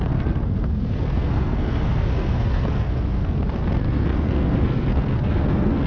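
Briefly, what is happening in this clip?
Light high-wing propeller plane's engine and propeller droning steadily in cruise flight, with heavy wind rushing over the microphone.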